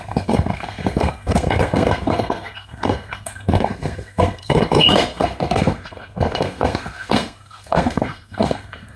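A small dog gnawing and biting on a plastic drink bottle, its teeth on the plastic making irregular crackling clicks and crunches.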